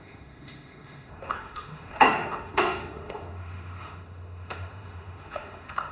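People eating momos: scattered small mouth clicks and chewing, with two short, louder noisy bursts about two and two and a half seconds in.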